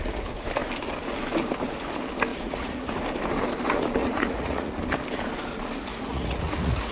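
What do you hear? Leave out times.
Mountain bike tyres rolling over a loose gravel track, a steady crunch with many small clicks of stones, over a low rumble of wind on the microphone.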